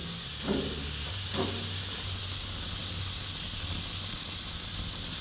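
Raw ground-beef burger patties sizzling on a hot grill grate: a steady hiss that steps up a little under half a second in as the meat goes on. The patties are wet meat, defrosted from frozen, full of liquid.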